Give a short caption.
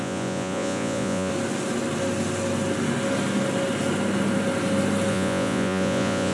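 Engine of a canopied water taxi on a canal, a steady hum with a few held tones, getting louder as the boat comes close and passes.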